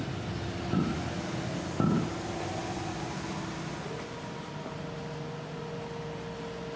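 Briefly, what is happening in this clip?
A motor-vehicle engine running steadily with street traffic.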